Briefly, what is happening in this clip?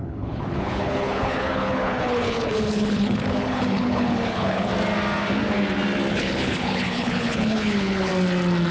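Historic racing cars' engines at full throttle on a circuit, loud throughout.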